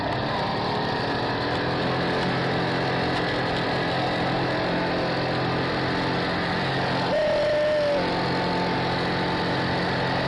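Quad bike (ATV) engine running steadily under way on a dirt track, heard from the rider's seat. About seven seconds in, a short higher-pitched sound rises briefly above the engine for under a second.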